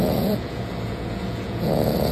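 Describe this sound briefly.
French bulldog puppy snoring in its sleep.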